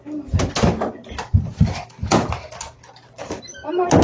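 A series of knocks and thumps from children moving about and bumping things, with a child's brief vocal sound near the end.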